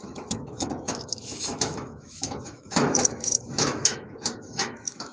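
A key turning in a metal padlock and the padlock and door latch being worked loose on a metal door: a run of metallic clicks, clanks and rattles, heaviest about three and four seconds in.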